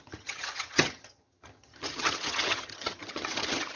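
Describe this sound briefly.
Bubble wrap and small plastic bead bags crinkling and rustling as they are handled and unwrapped, in irregular spurts.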